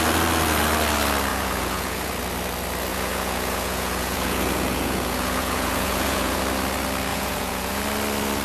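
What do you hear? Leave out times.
Paramotor engine and propeller running in flight, a steady droning note whose pitch rises and falls briefly a few times with the throttle.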